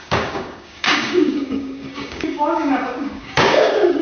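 Three sharp knocks and thumps as a ball, a hockey stick and cardboard goalie pads strike one another and the floor during a save. The first comes just after the start, the second about a second in and the loudest near the end, with voices in between.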